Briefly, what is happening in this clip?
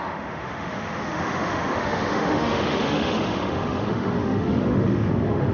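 Jet engines of a formation of military jets flying overhead.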